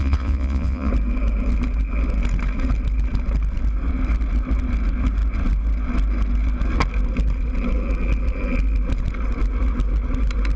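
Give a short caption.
Mountain bike rolling fast down a dirt trail, heard from a bike-mounted camera: a steady heavy rumble of wind buffeting the microphone and tyres on dirt, with frequent small knocks and rattles from the bike over bumps.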